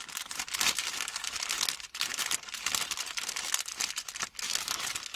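Clear plastic packaging bag crinkling as it is squeezed and handled, an irregular crackle throughout.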